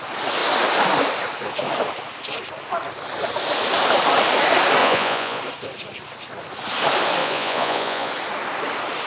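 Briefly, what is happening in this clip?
Small waves breaking and washing up a sandy shore.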